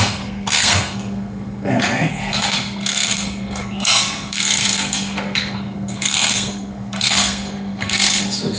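Socket ratchet wrench clicking in a run of short back-and-forth strokes, roughly one every half second to a second, as a bolt is tightened on the steel arch's winch mount. There is one sharp, louder click about halfway through.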